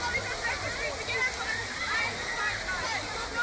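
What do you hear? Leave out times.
Torrential rain and gusting wind of a violent thunderstorm, a loud steady rush.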